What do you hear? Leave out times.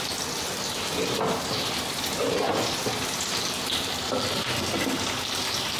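Sliced shallots sizzling in hot ghee in a steel kadai, stirred with a spoon that scrapes and clinks against the pan now and then.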